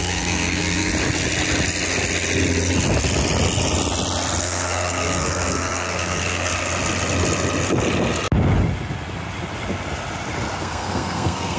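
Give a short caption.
Antique farm tractor engines running as tractors go past at a plowing demonstration. First a John Deere 3020 diesel.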